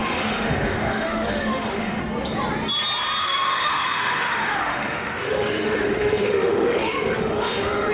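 Volleyball rally in a gymnasium, full of echo: ball hits and players' shouts, then a sharp knock and a referee's whistle about two and a half seconds in, followed by shouting and cheering voices.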